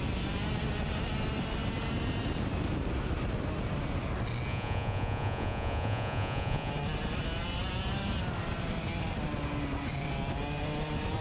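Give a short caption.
ROK GP 125cc two-stroke TaG kart engine at racing speed, heard from on board.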